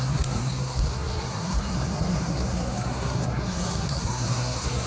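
RC rock crawler's 2100kv 3Brothers Yellow Jacket brushless outrunner motor and geared drivetrain running steadily at crawl speed as the truck climbs granite rocks, with a few sharp clicks of tires and chassis on stone.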